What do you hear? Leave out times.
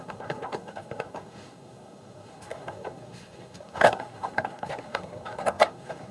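Screwdriver turning out screws from a plastic radio case, with irregular sharp clicks and taps of the metal tip and screws against the plastic.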